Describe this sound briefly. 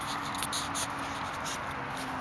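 Steady rush of interstate highway traffic.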